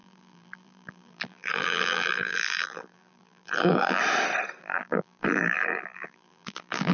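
A man making loud, breathy throat and breath sounds, four in a row; the first two each last over a second and the last is short.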